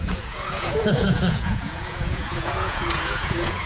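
A man laughs about a second in, over the steady hiss and whine of electric 1/10-scale four-wheel-drive RC buggies running on the dirt track.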